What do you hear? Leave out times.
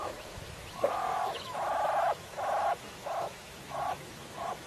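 English White Coturnix quail hen calling.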